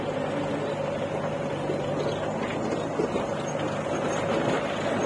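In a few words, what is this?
diesel engine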